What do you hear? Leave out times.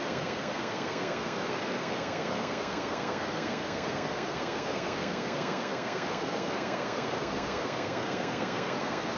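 Fast mountain stream rushing over rocks: a steady, even wash of water noise.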